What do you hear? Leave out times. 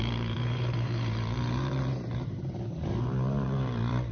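ATV engine running under changing throttle, its pitch rising and falling again and again as the quad speeds up and slows down.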